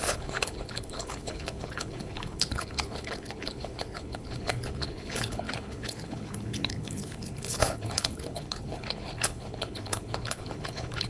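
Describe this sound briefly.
Close-miked chewing and biting of a person eating rice with chicken curry by hand, full of short wet clicks, with the squelch of fingers working through rice and gravy.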